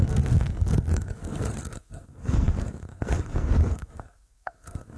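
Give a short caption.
Short beard stubble rubbed directly against a microphone's capsules, a rough scratching scrape in irregular strokes with a heavy low rumble of contact on the mic. The strokes stop briefly a few times.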